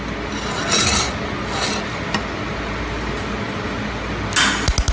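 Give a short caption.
Handheld fiber laser welder tack-welding a steel square-tube corner joint: four short groups of rapid, sharp snaps, three to seven in each group, each group starting with a brief hiss.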